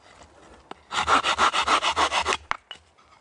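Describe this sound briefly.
A hand saw cutting through a branch in fast back-and-forth strokes, in three bursts with short pauses between them. After the sawing stops come a few sharp, separate knocks.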